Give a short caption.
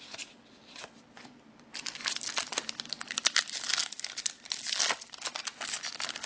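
Trading cards being slid and flipped through by hand with soft ticks.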